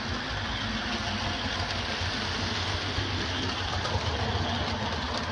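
Bachmann OO gauge model train, a GWR Hall class locomotive hauling coaches, running along the track: a steady motor hum with the rumble and light clicking of wheels over the rails, a little louder as the coaches pass close about four seconds in.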